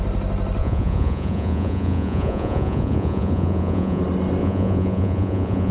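Engine of a grass-cutting machine idling with an even pulse. About a second in it revs up, then runs steadily at the higher speed, and it cuts off abruptly near the end.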